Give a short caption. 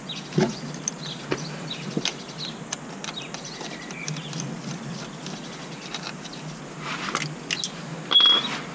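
Irregular metallic clinks and clatter of bolts and hand tools on the BMW's propshaft flex disc and gearbox output flange. They come in two busy spells with a quieter stretch between, and some strikes ring briefly.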